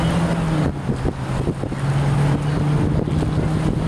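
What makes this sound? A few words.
boat engine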